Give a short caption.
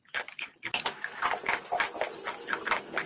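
Close-miked chewing and crunching of a hard, crisp food: rapid dense crackles and crunches, broken by a few short pauses.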